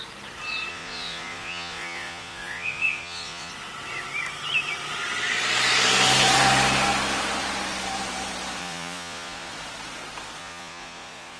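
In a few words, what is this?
car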